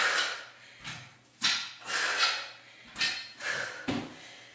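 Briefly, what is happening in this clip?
A woman breathing hard in a quick, regular rhythm while rowing, with knocks of PowerBlock adjustable dumbbells set down on the floor mat.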